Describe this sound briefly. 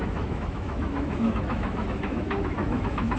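Hitachi escalator running downward: a steady low mechanical rumble from the moving steps.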